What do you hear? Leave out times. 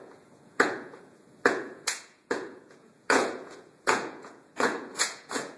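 Body percussion of a step routine: sharp hand claps and stomps on a hard floor.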